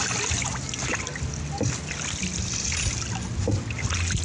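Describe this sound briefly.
Tilapia gill net being paid out hand over hand into the water: water trickling and dripping off the mesh.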